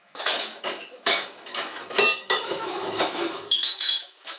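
Steel pieces clinking and clattering: an irregular run of sharp metallic knocks, some ringing briefly, mixed with scraping.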